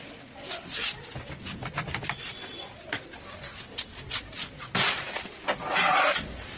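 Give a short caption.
Hands working at a wooden window frame and sill: scattered knocks and clicks.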